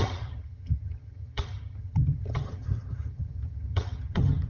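A few separate light clicks and knocks as a valve stem seal installer tool is pressed by hand onto an LS cylinder head's valve guide. The strongest, deepest knock comes near the end, as the seal pops down onto the guide.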